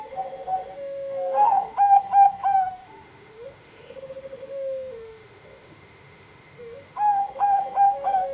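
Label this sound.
zebra dove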